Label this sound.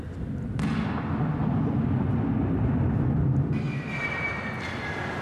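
explosion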